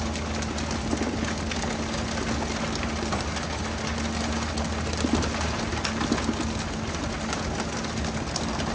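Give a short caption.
A fishing boat's engine running steadily under a constant hiss of spraying and splashing water, with a few short knocks.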